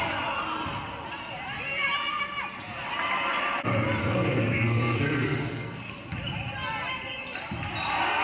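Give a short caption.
Basketball game sounds in a gym: a ball bouncing on the hardwood court with players and spectators calling out in the background.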